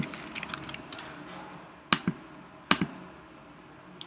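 Light clicks from a computer being operated while a web form is edited: a quick run of small clicks in the first second or so, then two single, sharper clicks a little after two and three seconds in.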